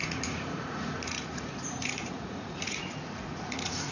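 Clockwork toy train being wound with its key: a series of short ratcheting click bursts, roughly one a second.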